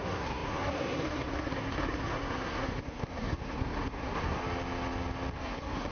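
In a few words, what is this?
motorcycle engine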